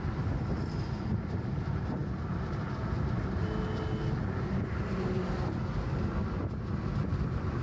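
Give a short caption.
Steady road noise inside a moving car's cabin at highway speed: low tyre and engine drone, with wind on the microphone.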